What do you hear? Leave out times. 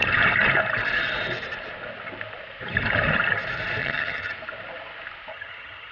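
A diver breathing underwater through a demand regulator.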